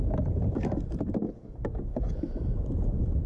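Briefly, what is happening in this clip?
Steady wind rumble buffeting the action camera's microphone.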